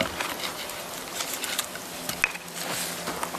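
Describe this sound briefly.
Knife and food being worked off a wooden spit onto a wooden plate.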